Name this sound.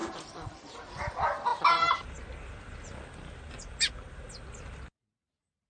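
bird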